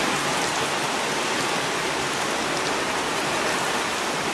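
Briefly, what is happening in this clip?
Heavy rain pouring down steadily in a violent thunderstorm: a dense, even hiss.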